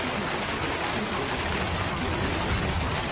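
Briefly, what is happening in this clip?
Steady heavy rain falling in an even hiss.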